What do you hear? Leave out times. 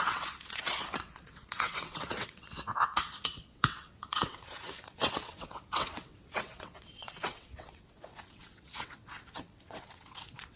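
Hands squeezing, kneading and stretching slime and soft clay, making rapid sticky clicks and crackles.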